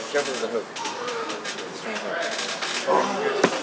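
Voices talking at lower level in the background, with a single sharp knock about three and a half seconds in.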